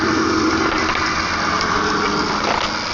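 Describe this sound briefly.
H0-scale model train running past, its running noise swelling and fading, with a few sharp, irregular clicks from the wheels on the track.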